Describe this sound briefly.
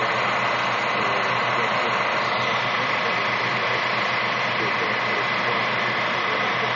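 Cat 938H wheel loader's diesel engine running steadily.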